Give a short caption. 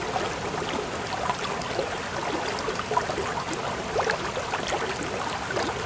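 Steady running water, trickling and splashing evenly throughout.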